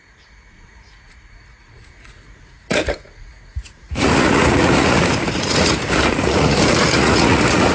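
A sharp click about two and a half seconds in, then from about halfway a dense clatter of hollow plastic play balls knocking together as a hand digs through them.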